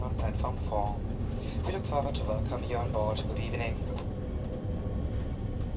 hagen, replacement train - announcement: approaching hagen
07.01.2009 22:53 train approaching Hagen, announcement and noise in the cabin.
Deutschland, January 2009